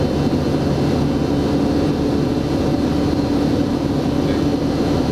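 Aircraft engines of a Royal Duke droning steadily on its landing approach, a low rumble with a hum that shifts higher about a second in.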